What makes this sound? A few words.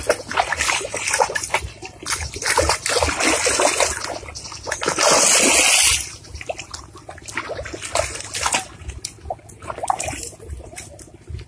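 cast net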